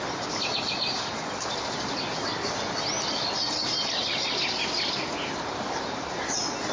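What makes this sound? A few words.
bird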